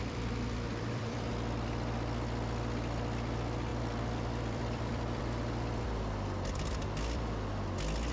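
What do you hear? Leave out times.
Old farm tractor engine idling steadily.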